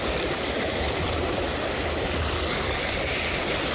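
Small waves washing in and out on a pebbly beach around a beached outrigger boat, a steady wash of water.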